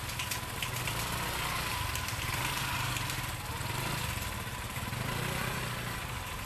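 Motorcycle engine running at low speed, a steady low rumble.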